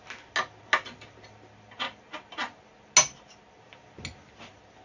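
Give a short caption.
Irregular metal clicks and clinks from a manual tool change on a mini mill, as tool holders and hand tools are handled.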